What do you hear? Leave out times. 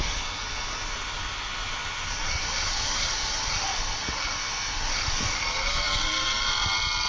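Small LED projector making a moaning noise it is not meant to make: a steady whine of several held tones over a low hum.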